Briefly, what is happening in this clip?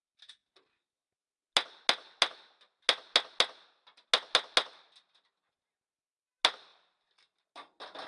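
Pistol shots fired right at the microphone, in quick pairs and triplets with short pauses.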